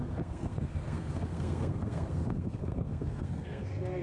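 B-17 Flying Fortress's four Wright Cyclone radial engines running with a steady low drone as the bomber rolls away down the runway, with wind buffeting the microphone.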